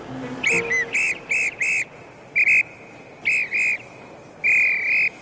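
Railway platform dispatchers' pea whistles sounding a string of short, shrill, trilling blasts, then a longer blast near the end. This is the signal that a train's doors are about to close for departure.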